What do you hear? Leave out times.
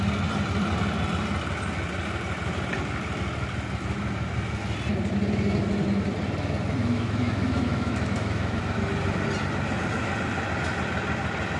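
Tractor diesel engine running loudly with a fast, even beat.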